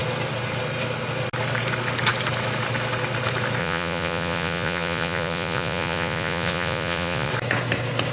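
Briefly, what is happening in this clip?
A pot of stew simmering on an induction cooktop: a steady bubbling hiss over a low hum, with a few light clicks and knocks.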